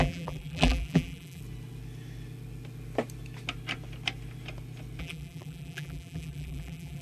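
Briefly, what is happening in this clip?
An 11-pin power cable plug being handled and fitted to the chassis of a Heathkit HW12A valve transceiver, giving scattered clicks and knocks.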